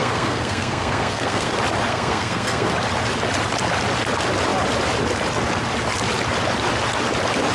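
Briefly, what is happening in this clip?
A boat running on the water: a steady low engine hum under a wash of wind and water noise, with scattered faint clicks.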